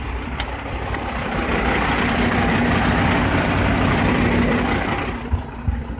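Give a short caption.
Heavy truck's Cat C15 diesel engine idling close by.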